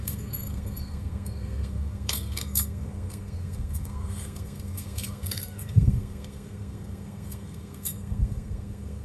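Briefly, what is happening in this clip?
Flat plastic weaving wire clicking and rubbing as hands pull strands through and tighten knots, scattered light ticks over a steady low hum.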